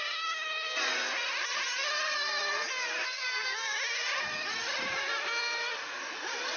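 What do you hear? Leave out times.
Several 1/8-scale nitro on-road RC cars racing, their small glow engines overlapping in high-pitched whines that keep rising and falling as each car accelerates and brakes around the track.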